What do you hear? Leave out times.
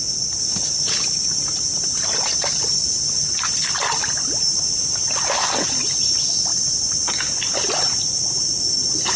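Steady high-pitched chorus of insects, with irregular splashes and sloshing from footsteps wading through shallow swamp water.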